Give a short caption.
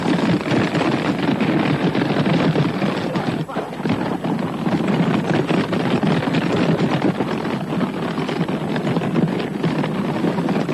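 Heavy wheeled road case rolled down a truck's loading ramp and shoved over rough dirt, its castors rattling and clattering without a break.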